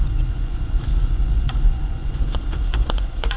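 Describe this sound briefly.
Car interior noise while driving.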